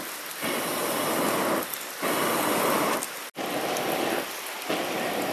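A person blowing through a blow tube into a wood cooking fire to fan the flames. It comes as a series of breathy rushes, each about a second long, with short breaks for breath between.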